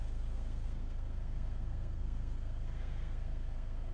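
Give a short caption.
Steady low rumble with a hiss over it, unchanging in level.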